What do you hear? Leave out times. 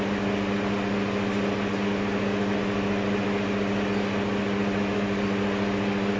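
Steady machine hum made of a few low, fixed tones over a faint hiss.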